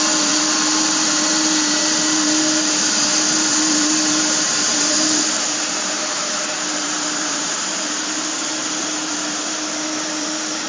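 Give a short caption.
Boeing 777's twin jet engines at taxi idle: a steady whine with a strong hiss. It grows louder as the aircraft passes close.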